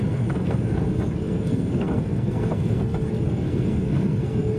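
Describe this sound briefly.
Cabin noise inside an Airbus A340-600 taxiing, its four Rolls-Royce Trent 500 engines running at low power: a steady rumble with a constant hum.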